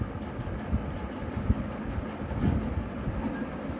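Steady low rumbling background noise with a rough, rattling texture.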